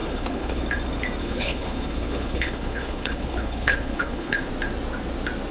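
Melted ghee dripping from a cheesecloth-lined strainer into a cup of ghee: faint, irregular drips, each a tiny plink, about three a second, over a low steady hum.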